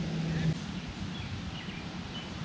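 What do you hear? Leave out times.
Outdoor ambience.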